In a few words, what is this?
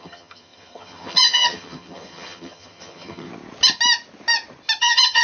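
squeaky toy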